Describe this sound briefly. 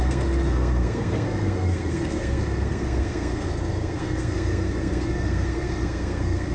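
Inside a Volvo B12BLE city bus: the diesel engine and drivetrain running, their low rumble rising and falling as the bus slows and moves off, over a steady air-conditioning drone.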